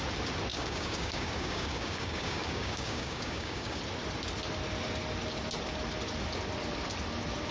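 Steady rain falling on trees and vegetation, with scattered single drops tapping close by.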